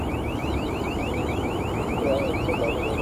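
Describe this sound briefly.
Boeing 757-200F freighter on final approach: steady jet engine noise growing louder as it nears.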